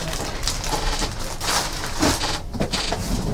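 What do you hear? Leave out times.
Rustling and knocking of objects being handled and moved about on a table.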